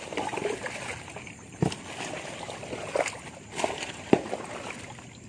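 Small boat being paddled through dense water hyacinth: a steady rustle of leaves and water slosh, with several sharp knocks. The sound stops abruptly near the end.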